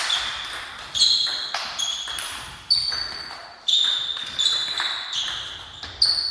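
Table tennis rally: the ball clicking sharply off bats and table about once a second, each hit ringing briefly.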